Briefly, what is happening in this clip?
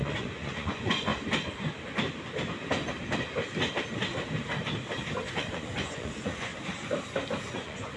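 Passenger train coaches running along the track, heard from an open coach doorway: a steady rumble with wheels clacking over the rail joints.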